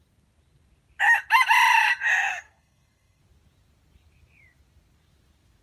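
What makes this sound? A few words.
rooster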